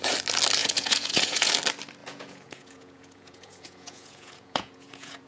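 Foil trading-card pack wrapper crinkling loudly for about two seconds as it is handled and pulled off the cards. After that it is quiet, with a few soft clicks as the cards are handled.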